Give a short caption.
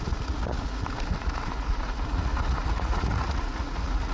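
Teverun Blade GT II electric scooter being ridden: steady tyre and road noise with a faint motor hum.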